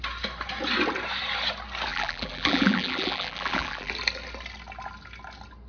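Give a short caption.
Wet boiled chitterlings tipped from a wire skimmer into a steel pan, with water splashing and draining off them. It comes in two spells.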